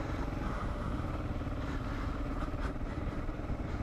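Kawasaki KLR650's single-cylinder engine running steadily as the motorcycle rides along.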